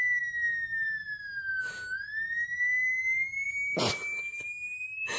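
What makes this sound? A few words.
tone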